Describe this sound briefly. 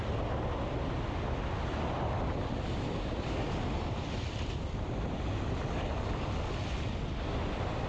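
Ocean surf breaking and washing over shoreline rocks, a continuous rush that swells with each wave, with wind buffeting the microphone.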